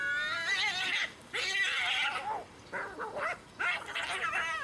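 Two domestic cats fighting: long wavering yowls that rise in pitch, broken about a second in by harsh noisy screeches as they grapple, then more wavering yowls near the end.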